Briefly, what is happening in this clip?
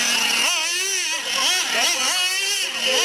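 Traxxas Rustler VXL RC truck's brushless electric motor whining, its pitch rising and falling again and again as the throttle is worked.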